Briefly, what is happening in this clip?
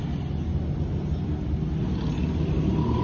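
Road traffic.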